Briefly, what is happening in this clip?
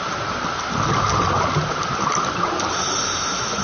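Underwater scuba regulator breathing.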